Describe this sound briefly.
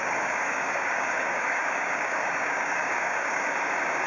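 Tractor PTO-driven grain auger running steadily, wheat pouring through it into a grain trailer: an even, loud rushing noise without breaks.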